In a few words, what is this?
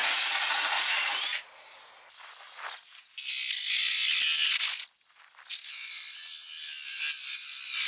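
drill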